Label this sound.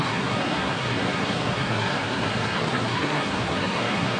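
creek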